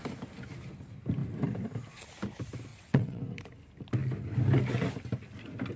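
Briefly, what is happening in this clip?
Inflatable kayak being paddled: irregular splashing of the paddle in the water, with knocks of the paddle and gear against the boat.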